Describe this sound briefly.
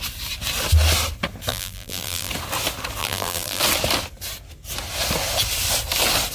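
Irregular rubbing and scraping of foam pipe insulation being handled and pulled along.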